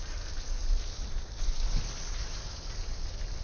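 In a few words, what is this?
water spray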